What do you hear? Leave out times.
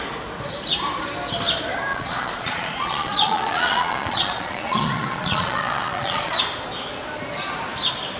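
Small birds chirping.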